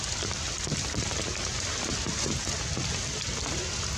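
Steady rain falling, with many scattered sharp taps of heavy drops striking close by at irregular moments.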